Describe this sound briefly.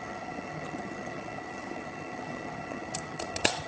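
Split wood crackling and popping as it burns in a BioLite wood stove: irregular sharp snaps, a few of them loud, over the steady whine of the stove's small built-in fan.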